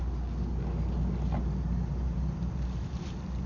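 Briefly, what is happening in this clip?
A cardboard box and a bubble-wrapped figurine being handled, giving a few faint rustles and clicks over a steady low background rumble.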